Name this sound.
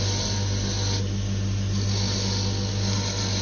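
bench grinder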